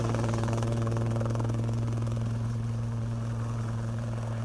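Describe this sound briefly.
Sikorsky S-76C+ twin-turbine helicopter running with its rotors turning.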